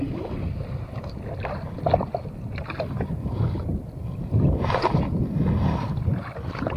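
Wind rumbling on the microphone and water washing against the hull of a small outrigger boat, with scattered light knocks. About three and a half to four and a half seconds in, a sleeve rubs across the camera, giving a louder brushing stretch.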